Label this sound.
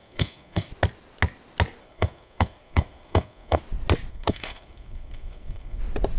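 wood chopping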